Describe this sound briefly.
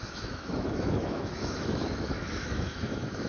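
A drone's motors and propellers running steadily in flight, a whine whose pitch slowly drifts up and down, over a fluctuating low rumble.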